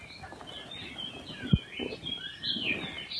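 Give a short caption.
Pet budgerigars chirping and twittering in short, scattered bursts, with brief lulls between them.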